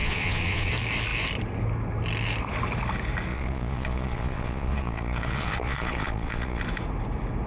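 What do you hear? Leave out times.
Close handling noise while a small fish is landed and unhooked on a fly rod.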